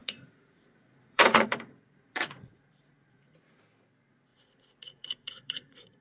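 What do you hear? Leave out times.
Metal tapping and clicking as a steel punch is worked in the hole of a sewing machine's stop-motion knob to loosen and unscrew it from the handwheel.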